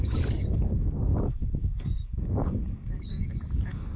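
Small bass splashing at the surface as it is reeled to the boat and lifted out, two louder splashes about a second and a half and two and a half seconds in, over a steady low rumble of wind and water on the microphone.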